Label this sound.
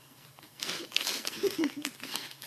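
plastic bag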